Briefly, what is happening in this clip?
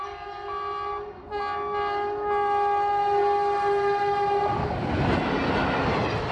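A WAP-4 electric locomotive sounds its horn in long blasts over a pulsing beep as the train approaches.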